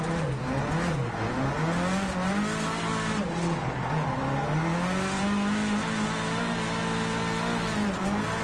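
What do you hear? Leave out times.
Turbocharged Mercedes M111 2.3-litre four-cylinder engine in a drifting BMW E92, heard from inside the cabin, revving up and down again and again with tyre squeal.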